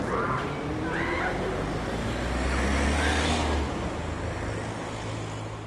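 City street ambience: a steady traffic rumble with a few faint distant voices, fading out over the last couple of seconds.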